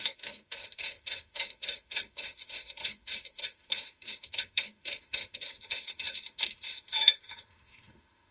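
Ratcheting spanner clicking in a steady fast rhythm, about five clicks a second, as the bolt of an M8 rivnut insertion tool is backed off after setting the rivnut. The clicking stops about seven seconds in.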